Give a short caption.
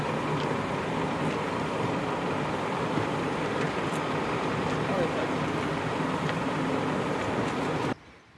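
Engine of a police transport vehicle idling with a steady low hum, under indistinct voices and scattered small clicks.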